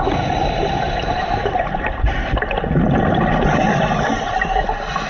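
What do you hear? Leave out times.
Underwater scuba breathing through a regulator.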